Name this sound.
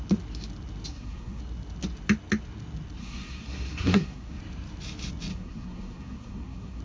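clicks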